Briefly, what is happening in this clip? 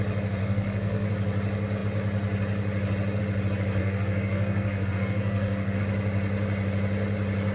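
Farm tractor's diesel engine running steadily as it pulls a tillage implement through the field, growing slowly louder as it comes closer.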